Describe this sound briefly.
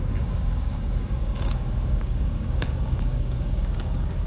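A few short, sharp clicks.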